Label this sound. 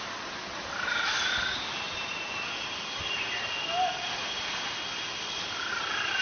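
outdoor ambience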